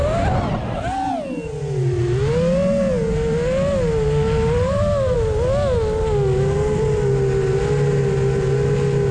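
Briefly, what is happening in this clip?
FPV quadcopter's motors and propellers whining as heard from the onboard camera, the pitch sweeping up and down with the throttle over a rush of wind.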